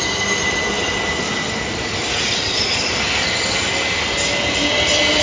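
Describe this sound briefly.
Southern Class 377 Electrostar electric multiple unit pulling out, its traction motors whining in a slowly rising pitch as it gathers speed.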